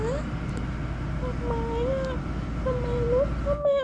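Domestic tabby cat meowing, about four drawn-out meows, over a steady low rumble of a car engine running that cuts off near the end.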